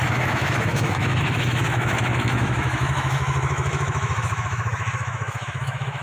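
An engine running with a rapid, even pulse, growing a little louder over the first couple of seconds and then slowly fading.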